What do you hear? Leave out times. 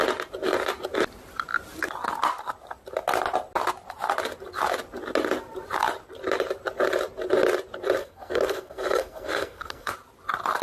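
Close-up dry crunching of half- and fully-roasted nakumat lumps (white, chalky edible clay) being bitten and chewed.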